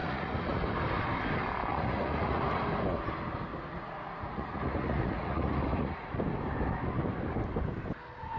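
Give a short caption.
Alpine A110S's turbocharged 1.8-litre four-cylinder engine running hard on a race track.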